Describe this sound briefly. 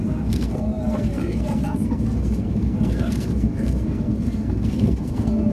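Douglas DC-7's Wright R-3350 radial piston engines running at low power while taxiing, a steady low throb heard inside the cockpit.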